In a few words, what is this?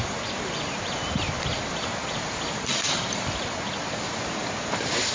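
dart gun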